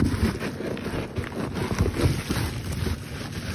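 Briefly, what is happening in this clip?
Bubble wrap and shredded paper filler crinkling and rustling as a jar is dug out of a box and unwrapped.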